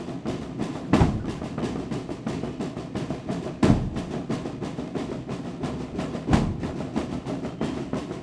another cheaper street percussion band